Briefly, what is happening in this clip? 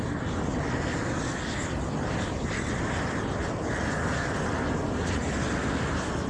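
Propane gas torch burning with a loud, steady rush of noise, the kind used to heat Izogam bitumen roofing membrane as it is laid.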